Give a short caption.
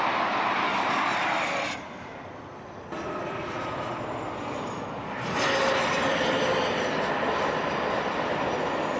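InterCity 125 High Speed Train with its class 43 diesel power cars passing at speed.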